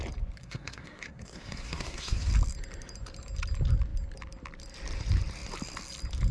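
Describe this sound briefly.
Spinning reel being cranked in on a hooked fish, with runs of quick clicking from the reel and irregular low rumbles of handling on the body-worn microphone.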